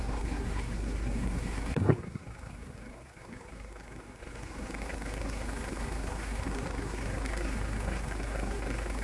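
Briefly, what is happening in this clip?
Car engine idling steadily.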